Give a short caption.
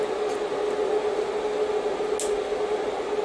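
A few faint small clicks of plastic and metal parts being handled as a camcorder tape deck's loading motor is pressed into its plastic retainers.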